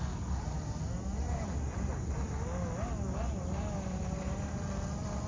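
Small electric motor of a radio-controlled boat whining on part throttle, its pitch wavering up and down as the throttle changes.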